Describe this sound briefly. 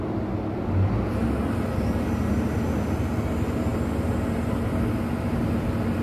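Large engine running steadily at an even speed with a constant low hum.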